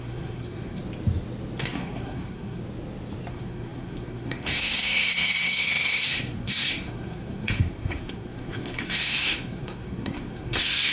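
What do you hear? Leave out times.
Small cordless electric screwdriver driving screws into a carbon-fibre drone frame: three short runs of a high motor whine.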